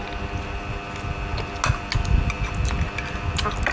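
Metal spoons clinking against china plates as people eat, a few sharp clinks, the loudest about two seconds in and several more near the end, over a steady low background rumble.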